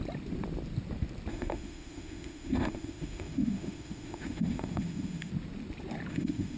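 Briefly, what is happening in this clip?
Muffled underwater sound picked up through a camera's waterproof housing.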